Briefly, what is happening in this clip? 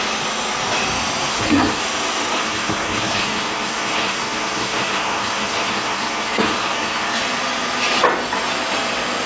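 6YY vertical hydraulic oil press running: a steady hum from its electric motor and hydraulic pump.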